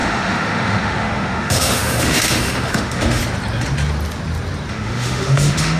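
A basketball thumps twice, about four seconds apart, over a low steady hum.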